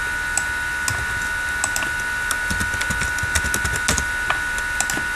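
Computer keyboard keys and mouse buttons clicking sparsely and irregularly, with one louder click a little past three and a half seconds in, over a faint steady high-pitched electrical tone.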